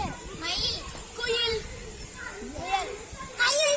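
Children's voices calling out in short high-pitched shouts and chatter during a play-yard game, about four calls, the loudest near the end.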